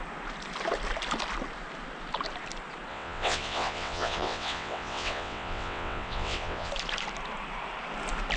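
Irregular small splashes and slaps of water from a hooked golden trout struggling at the lake surface as it is played in.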